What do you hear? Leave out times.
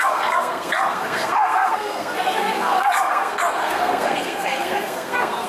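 Dogs yipping and barking again and again over a steady murmur of crowd voices.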